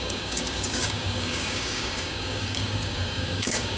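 Small clicks and ticks of metal tweezers and parts being handled on a smartphone's motherboard, with one sharper click near the end as a part is pressed into place.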